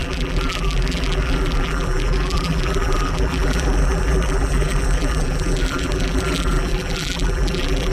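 Steady rush of air over the cockpit of an ASK 13 glider, with an audio variometer chirping short tones that slide up and down in pitch, signalling changing lift while the glider circles.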